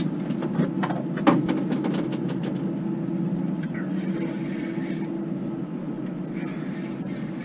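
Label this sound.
outboard motor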